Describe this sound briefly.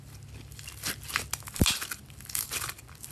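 Purple slime packed with foam beads being squeezed and kneaded by hand, crackling and popping in irregular bursts.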